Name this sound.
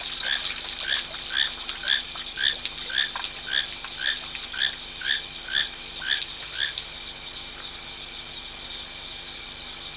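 frog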